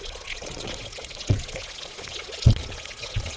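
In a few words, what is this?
urination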